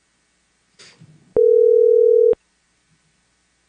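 A brief faint click, then a single steady telephone tone lasting about a second that cuts off sharply, from a phone line being brought onto the courtroom speaker.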